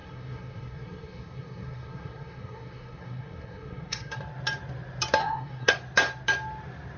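Stainless steel bowl and cookware knocking together as fried chicken pieces are shaken out of the bowl into the curry pan. About a dozen sharp metallic clinks with a short ring come in quick runs from about halfway through, over a steady low hum.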